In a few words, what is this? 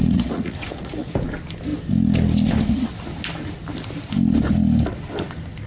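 dog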